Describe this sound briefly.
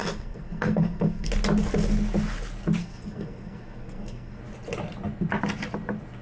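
Hands opening a small white cardboard box: irregular clicks and taps as the lid is worked off and the box handled.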